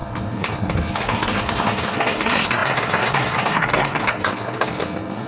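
Scattered applause from a stadium crowd: a patter of many claps that dies away about four and a half seconds in.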